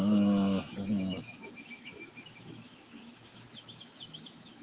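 Steady chirring of insects, with a few quick, falling bird chirps about three and a half seconds in. A person's voice gives two short hums at the very start.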